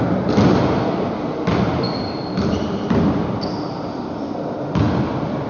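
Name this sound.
basketball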